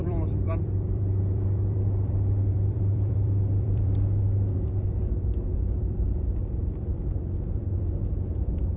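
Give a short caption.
Engine and road noise of a moving vehicle heard from inside its cab.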